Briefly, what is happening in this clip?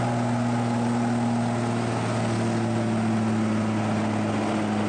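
Heavy diesel cargo trucks running through a bend.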